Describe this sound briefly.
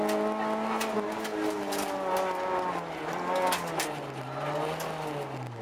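Rally car engine heard from inside the cabin, running hard and changing pitch with the gear changes.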